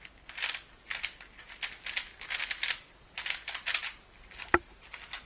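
GAN 356 X stickerless 3x3 speedcube being turned quickly by hand: rapid, irregular plastic clacking and swishing of the layers, several turns a second, with one sharper click about four and a half seconds in.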